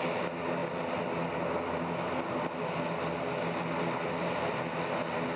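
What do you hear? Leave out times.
Twin-turboprop regional airliner's engines and propellers running steadily as it taxis.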